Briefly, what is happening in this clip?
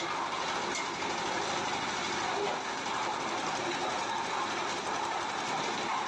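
Coconut husk shredding machine running under a belt drive from a small stationary engine, with a steady mechanical din and frequent small knocks as husks are fed in and torn into coir fibre.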